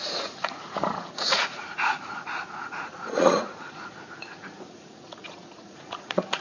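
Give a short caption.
A pug chewing and eating chunks of food, with irregular wet clicks, smacks and crunches, a few louder than the rest.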